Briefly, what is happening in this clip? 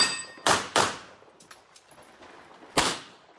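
A string of pistol shots from a production-division handgun, mostly fired in quick pairs, with short pauses between groups. Steel targets ring faintly after some of the hits.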